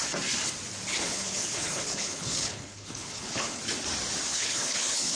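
A steady hiss with scattered soft clicks and rustles: handling noise from a handheld phone microphone moving about while filming.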